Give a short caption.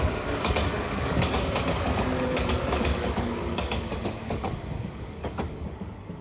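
JR 115 series electric train in Shonan livery passing close by.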